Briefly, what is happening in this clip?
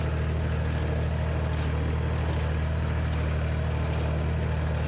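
Massey Ferguson 245 tractor engine running steadily under the driver's seat as the tractor drives along the hay windrows, a constant low engine note that does not change.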